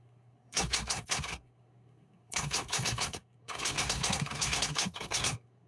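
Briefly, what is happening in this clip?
1960s Smith Corona electric typewriter being typed on in quick bursts of rapid key strikes, with short pauses between the bursts.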